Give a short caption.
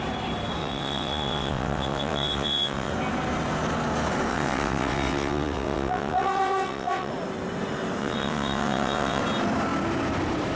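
Convoy of tractors driving past, engines running steadily.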